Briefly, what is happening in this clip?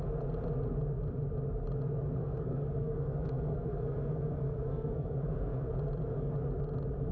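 Loud, steady low rumble of wind and road noise on a camera carried on a moving bicycle, with a constant hum running through it.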